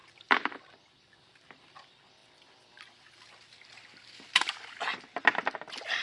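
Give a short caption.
Water splashing and sloshing around a wooden canoe.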